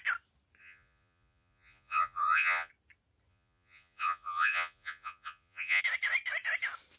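Male cockatiel singing: a fast run of repeated chirps, about eight a second, at the start and again about five and a half seconds in, with two rising whistled calls mixed with scratchy notes between them.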